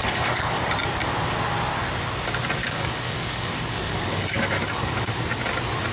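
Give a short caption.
Small steel bolts clinking and jingling in the hand as they are picked out and fitted into a scooter's CVT cover.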